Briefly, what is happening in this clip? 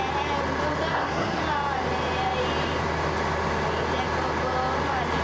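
Several girls singing together in unison, unaccompanied, over a steady low hum.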